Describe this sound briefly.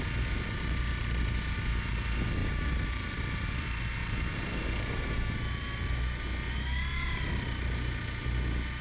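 Small RC helicopter's motor and gears whining steadily, picked up by a camera riding on the helicopter itself, over a low rumble of rotor wash.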